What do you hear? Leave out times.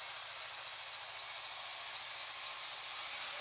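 Sawmill band saw cutting through a rain tree log, a loud steady high-pitched hiss of the blade in the wood.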